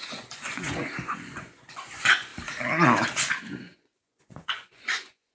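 Two small dogs play-fighting, growling and scuffling on rustling bedsheets. The tussle stops about two-thirds of the way through, leaving a couple of short sounds and then quiet.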